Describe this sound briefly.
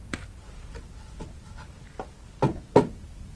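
Hand-tool work on a timber-frame beam: about ten sharp, irregular knocks and taps.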